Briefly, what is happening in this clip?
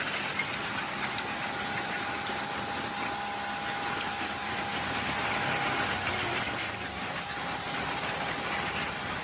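Scattered light clanks and rattles of parts and wiring being pulled off a bare motorcycle frame.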